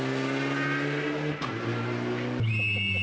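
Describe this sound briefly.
Rally cars at full throttle on a stage, engines revving up and dropping back at each gear change as they pass, in a series of short clips cut one after another.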